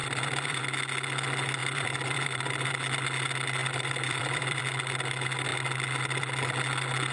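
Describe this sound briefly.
Motorcycle engine running at a steady cruising speed, with wind and road noise.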